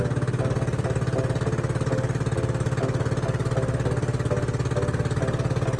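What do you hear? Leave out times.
Outrigger boat's engine running steadily as the boat moves under way, a fast even putter.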